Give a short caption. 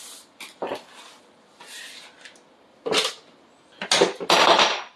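Utensils knocking and scraping against a plastic bowl and a metal can mold as birdseed mix is scooped and packed: a string of separate knocks and scrapes.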